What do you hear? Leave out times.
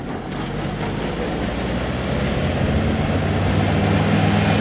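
Fiatagri 88-94 tractor's 3.9-litre turbo diesel engine working under load while driving a BCS Neva R8 disc mower through grass.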